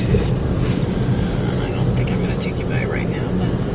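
Steady low rumble of a car's engine and tyres heard from inside the cabin while driving slowly along a street.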